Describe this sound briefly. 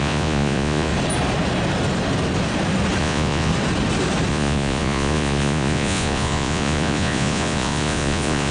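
Freight train cars, tank cars and covered hoppers, rolling past: a loud, steady rumble and rattle of steel wheels on the rails.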